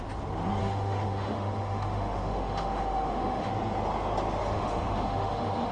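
Steady background rumble with a faint constant hum and tone, broken by a few light clicks.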